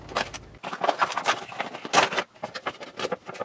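A cardboard Funko Pop box being opened by hand: a run of irregular clicks, scrapes and rustles of cardboard and plastic packaging.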